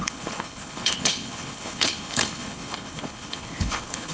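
Burning wood fire crackling, with a handful of sharp, irregular pops and snaps.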